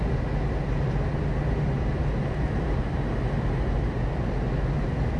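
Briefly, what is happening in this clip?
Cabin noise inside an Airbus A320 descending on approach: a steady low rumble of engines and airflow.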